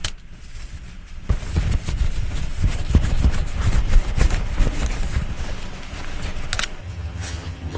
Sound effects > Human sounds and actions
Wiping down a pair of glasses with a cloth, some clacking of the earpieces mixed in.